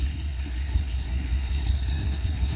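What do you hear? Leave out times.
A TEM2 diesel shunting locomotive approaches under power with a long train of open wagons. Its low, evenly pulsing engine rumble grows steadily louder as it nears. A thin high steady squeal from the wheels rises along with it.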